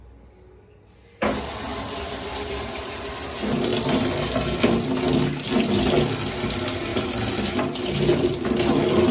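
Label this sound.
running water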